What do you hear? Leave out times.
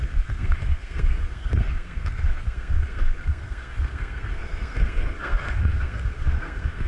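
Low, uneven rumble of a carried action camera's microphone on the move, with a steady background hum.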